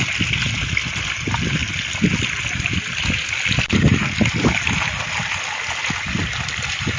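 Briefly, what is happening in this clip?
Water pouring steadily through a cut in a mud bank and splashing down into a pit, with irregular low bumps throughout.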